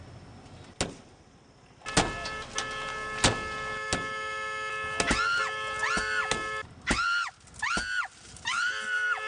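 Repeated hard blows against a car's side window fitted with anti-shatter film, about one a second, the glass cracking but held in place by the film. A car alarm wails over the blows from about one and a half seconds in.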